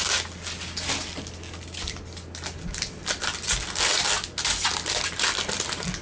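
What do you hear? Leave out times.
Football trading cards and torn pack wrappers being handled on a table: foil crinkling, rustling and card clicks come in short bursts.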